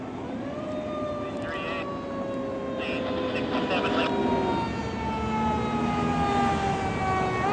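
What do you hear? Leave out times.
Fire apparatus mechanical siren winding up quickly and coasting down slowly in pitch, over and over.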